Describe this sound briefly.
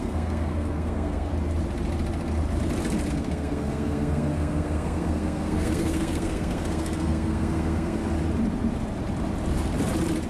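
Dennis Dart single-deck bus heard from inside the saloon while under way: its diesel engine running under load through an Allison AT545 four-speed automatic, with a deep rumble and an engine note that shifts pitch several times. Panels and fittings rattle and knock now and then over the road.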